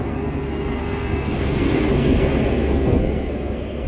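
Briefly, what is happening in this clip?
Firefighting helicopter flying low past.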